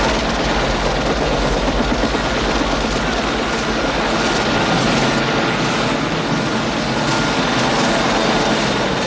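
A helicopter's rotors and engine running steadily and loudly.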